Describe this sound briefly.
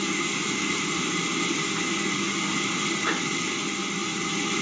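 Sawmill saw running steadily as timber is fed through it: a loud, even mechanical noise with a high steady whine, shifting slightly in tone a few times as the cut goes on.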